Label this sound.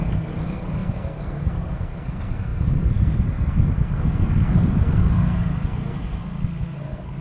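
vehicle engine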